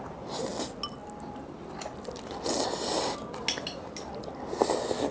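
Metal utensils clinking and scraping against a dish in three brief bursts, with a few sharp clinks between them, while Chinese cold noodles are dressed and mixed.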